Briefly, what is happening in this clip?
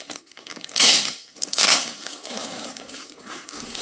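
Thin plastic wrapping crinkling and rustling as it is handled and pulled off a projector.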